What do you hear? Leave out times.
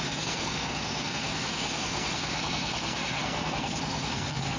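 Homemade engine-driven bandsaw mill running with its blade sawing through a teak log.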